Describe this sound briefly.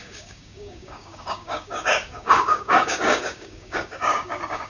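A person breathing heavily in excitement while rubbing their hands together, with soft rustles.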